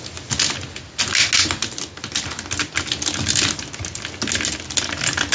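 Hard plastic parts of a large action figure clicking and tapping irregularly as its arms and gauntlets are moved and posed by hand.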